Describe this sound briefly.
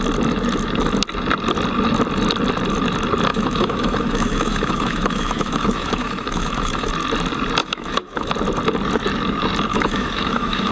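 Mountain bike ridden fast over a dirt forest trail, heard through a handlebar-mounted action camera: a continuous rattle and rumble of the bike and its tyres on the ground, mixed with wind on the microphone. The noise is steady.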